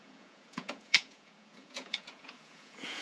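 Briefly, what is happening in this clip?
Electrical wires and hand tools being handled at a junction box.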